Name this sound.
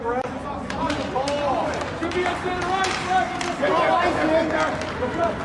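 shouting voices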